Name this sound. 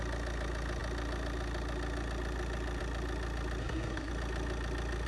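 diesel engine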